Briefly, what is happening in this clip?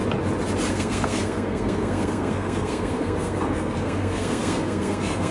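Wide flat paintbrush scrubbing paint across a large canvas in repeated, irregular scratchy strokes, over a steady low hum.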